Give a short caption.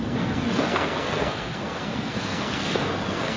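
Wind blowing across the microphone and waves rushing and splashing around a sailing catamaran beating into heavy seas.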